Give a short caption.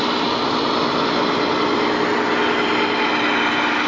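Radio-controlled scale model trucks and cars running, with a steady electric-drive whine and droning engine sounds from their sound modules over hall background noise. The sound changes abruptly several times as the picture cuts between models.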